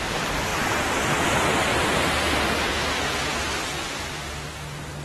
Laomei, Shimen, New Taipei City - The sound of the waves